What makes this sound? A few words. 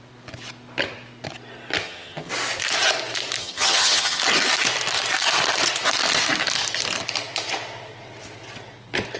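card pack wrapper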